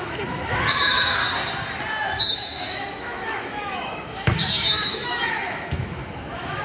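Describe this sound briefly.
Volleyball being hit, with a few sharp smacks echoing in a large gym, over the voices of players and spectators calling and chattering. Short high squeaks come in between.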